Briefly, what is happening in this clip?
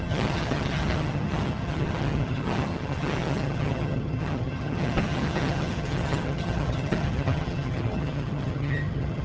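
CSX freight train rolling past with a steady rumble and a continuous run of clicks from the wheels crossing rail joints.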